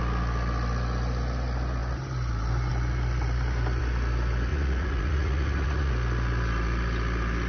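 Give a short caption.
Heavy diesel engine of earthmoving machinery running steadily under work.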